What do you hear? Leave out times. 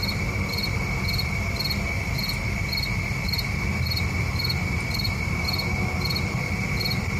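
Night insects calling.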